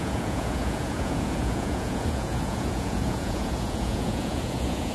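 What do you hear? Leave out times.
Waterfall cascading into a rocky forest stream: a steady, loud, unbroken rush of falling and flowing water.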